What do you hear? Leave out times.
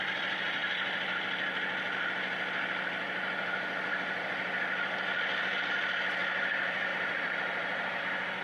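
Norfolk Southern diesel locomotive's engine still running while fire jets from its exhaust stack, fed by a blown turbocharger: a steady roar with a low hum underneath.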